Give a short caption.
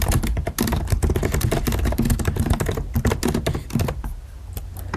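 Fast typing on a computer keyboard: rapid runs of key clicks broken by short pauses.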